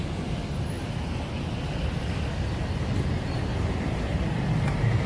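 Steady road traffic noise: a low rumble of passing vehicles.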